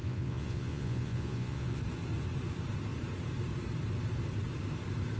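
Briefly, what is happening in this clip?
Steady low whirring hum of a kitchen fan running, with a few short sharp clicks scattered through it.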